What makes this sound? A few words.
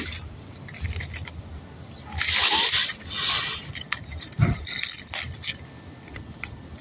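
dry leaves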